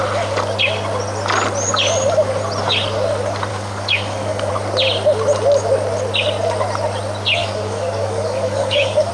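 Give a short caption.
Wild birds calling.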